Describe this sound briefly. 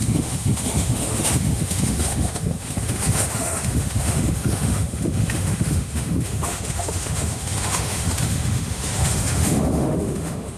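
Wind buffeting the microphone over seawater sloshing and splashing around someone wading in the sea.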